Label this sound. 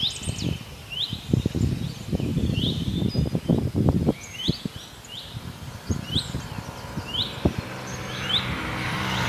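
birds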